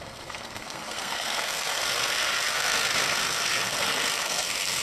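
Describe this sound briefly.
A 1984 Rivarossi HO-scale Big Boy model steam locomotive runs along its track on a test run after restoration, with a steady rattling whir from its motor, gearing and wheels.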